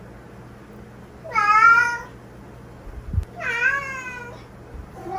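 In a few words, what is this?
cat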